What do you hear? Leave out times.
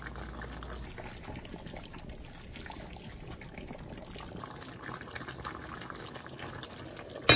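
Kitchen cooking sounds: a rendang stew bubbling and being stirred with a wooden spatula in an enamelled cast-iron pot.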